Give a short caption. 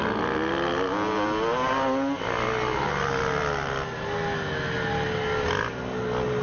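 Air-cooled single-cylinder two-stroke engine of a 1981 Suzuki RM250 motocross bike at race pace, its pitch climbing and dropping again and again as it revs out, shifts and backs off for corners.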